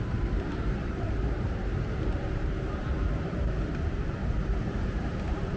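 Outdoor ambience on a beach walk: a steady low rumble, with faint voices in the background.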